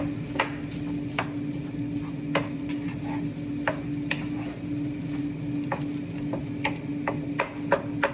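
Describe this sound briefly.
Wooden spoon stirring and scraping day-old rice and diced sausage in a hot frying pan.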